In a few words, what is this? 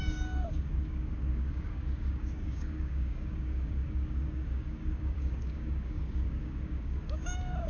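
cat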